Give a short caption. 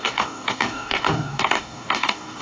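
Key presses on a Rii X8 mini wireless keyboard: a long run of short clicks, many in pairs, as the Fn and Windows keys are pressed together again and again to cycle the backlight colours.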